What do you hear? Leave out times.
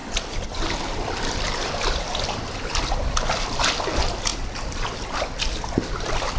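Sea surf breaking and washing over a flat sandy beach, a steady rushing wash with fizzing crackles, and wind rumbling on the phone's microphone.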